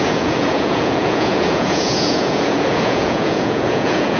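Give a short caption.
Vintage subway train running into the station along the platform.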